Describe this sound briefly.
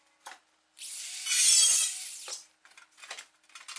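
Sheet metal of a Jeep CJ7's inner fender being cut with a saw.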